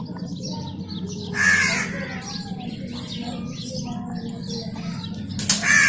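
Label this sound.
crow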